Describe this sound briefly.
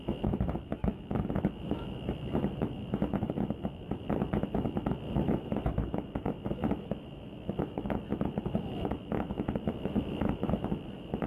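Fireworks display going off in many irregular bangs and crackles, one after another, with no let-up.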